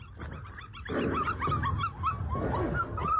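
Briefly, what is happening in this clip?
A litter of puppies whining and yipping together, many short high squeals overlapping.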